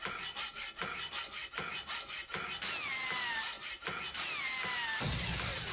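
Workshop tool sounds: rhythmic rasping strokes, about two or three a second, giving way about two and a half seconds in to a harsher, steady grinding noise with repeated falling whines.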